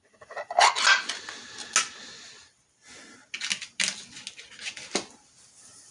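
Pull-tab lid on a metal can being popped and peeled open: a click, then a short loud scraping tear of the lid about half a second in, ending in a sharp snap. Softer clinks and scrapes of the can and lid being handled follow.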